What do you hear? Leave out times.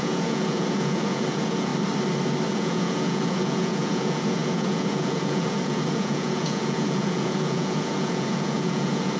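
Steady mechanical hum and hiss with a faint constant tone, unchanging throughout.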